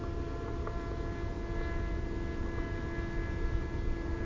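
Brushless electric motor and propeller of an RC flying wing running steadily in flight, heard from on board as a steady whine of several tones over a rough wind rumble.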